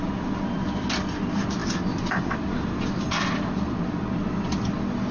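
Steady low background hum, with a few brief soft scrapes from a plastic cake scraper working over whipped cream on the cake.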